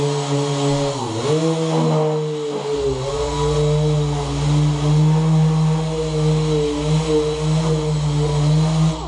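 Pneumatic mini DA sander running steadily as it sands cured panel bond on a car firewall. Its pitch dips briefly about one and a half seconds in, and it stops for a moment near the end before starting again.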